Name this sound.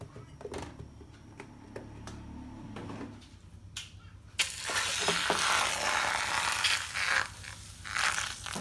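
frying egg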